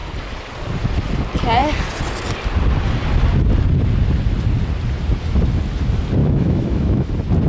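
Wind buffeting the camera's microphone: a low, uneven rumble that builds about half a second in and stays loud through the second half.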